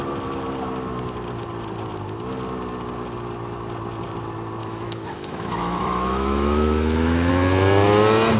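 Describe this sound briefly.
Yamaha DT200R's two-stroke single-cylinder engine under way.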